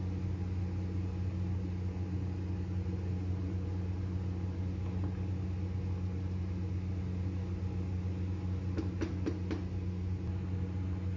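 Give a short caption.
A steady low hum runs unchanged throughout, with a few brief clinks of kitchen utensils.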